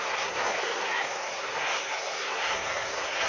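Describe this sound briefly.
Several pookkutti (flowerpot fountain fireworks) burning together as they drive a homemade propeller rotor, giving a loud, steady hissing rush.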